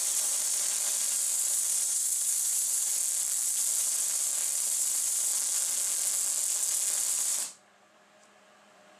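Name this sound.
welder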